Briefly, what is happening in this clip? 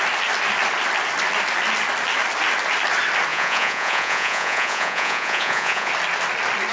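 Applause from a large audience, breaking out at once and holding steady as a dense patter of many hands clapping: a standing ovation at the close of a talk.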